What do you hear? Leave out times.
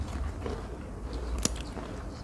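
Crisp crunching of raw jicama.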